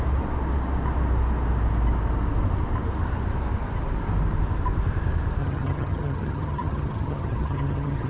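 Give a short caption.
Steady road traffic noise at an intersection: a low rumble of car engines and tyres.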